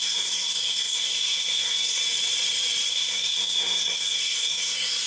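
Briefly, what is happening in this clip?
Turbo torch flame hissing loudly and steadily, with a high whistling tone over the hiss, as it heats a fluxed copper pipe fitting for soft soldering.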